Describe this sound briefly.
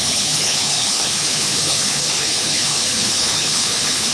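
Yarn twisting machine running: spindles and rollers give a steady, loud whirring hiss over a low hum.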